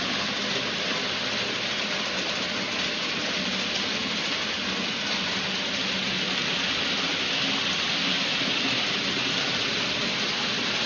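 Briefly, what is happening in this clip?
Several model trains running on a layout.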